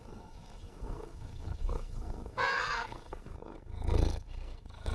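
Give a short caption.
Tabby cats purring.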